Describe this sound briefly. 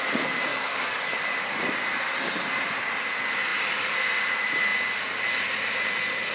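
Combine harvester at work cutting corn: a steady machine drone from its engine and threshing works, with a thin, steady high whine over it.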